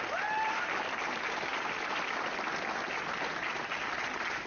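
Audience applauding, a dense patter of clapping that starts to die down near the end.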